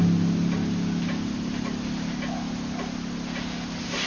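The last chord of a 1931 B. Sommerfeld upright piano dying away, its low notes ringing on and slowly fading. A faint, even ticking, about two a second, runs underneath.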